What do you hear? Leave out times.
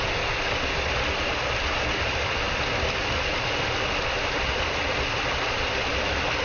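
Steady rush of water pouring into a fish pond like a small waterfall, with a low uneven rumble underneath.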